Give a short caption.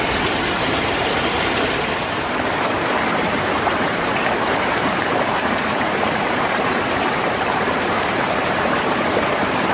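Forest stream rushing over rocks and small cascades, a steady water noise.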